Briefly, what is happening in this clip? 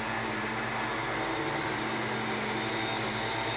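Grapple truck's engine running steadily to power its hydraulic boom.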